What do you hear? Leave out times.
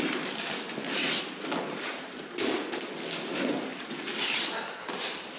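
Hands working stiff steel cable strands: irregular clinks, knocks and rustling.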